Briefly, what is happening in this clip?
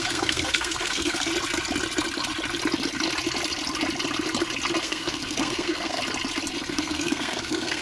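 Water running and splashing steadily into a DIY polypropylene sieve filter through its float-operated inlet valve. With the float already up, this much flow means the valve is not shutting off properly.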